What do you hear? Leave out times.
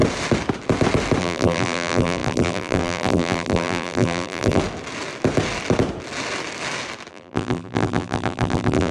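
Pyrocentury El Senor compound firework cake (144 shots, 25 mm) firing.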